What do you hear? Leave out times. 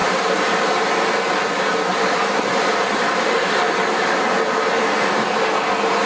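Bulleid West Country Pacific 34046 Braunton letting off steam: a loud, steady hiss with a held ringing tone in it, which does not change as the train slows to a stand.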